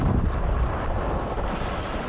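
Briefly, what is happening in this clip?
Wind rushing over the microphone together with the scrape of Black Crows Atris skis carving on hard-packed groomed snow.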